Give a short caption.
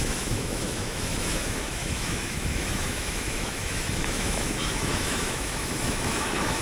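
Skis sliding and hissing over snow, with wind buffeting the microphone in a steady, uneven rush of noise.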